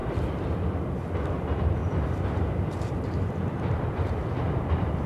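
Steady low rumble of a passing commuter train on the transit line beside the cemetery.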